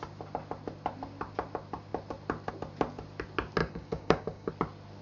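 A spoon clicking against the side of a metal saucepan as porridge is stirred quickly, about six clicks a second, stopping near the end.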